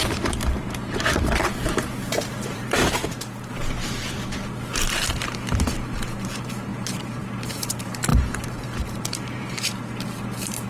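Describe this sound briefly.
Trading cards and a foil pack wrapper being handled: scattered crinkles, rustles and light taps.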